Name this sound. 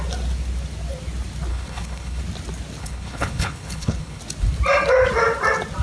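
dog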